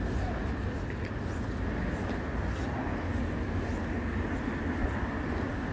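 Steady low rumble of city street traffic passing close by.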